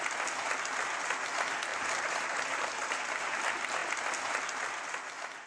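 Audience applauding, a dense, steady clapping that fades out near the end.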